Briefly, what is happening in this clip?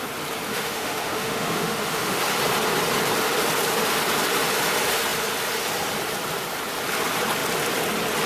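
Ocean waves breaking and washing up a beach.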